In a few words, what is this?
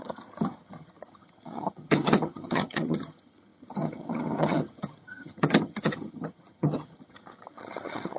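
footsteps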